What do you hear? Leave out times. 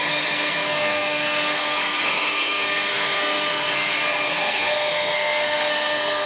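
CNC router spindle with a V-bit cutting grooves into MDF, with dust extraction sucking through a hose at the bit. Steady, loud machining noise with high whining tones that shift in pitch now and then.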